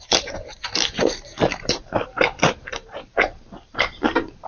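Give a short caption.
Close-miked chewing of a mouthful of fried pork, rice and greens: an irregular run of short, crisp crunches and crackles as the food is bitten and chewed.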